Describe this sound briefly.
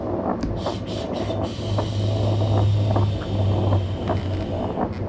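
Steady machine hum and hiss.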